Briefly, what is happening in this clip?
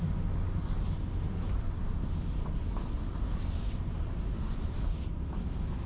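Car driving, with steady engine and road noise and wind on the microphone.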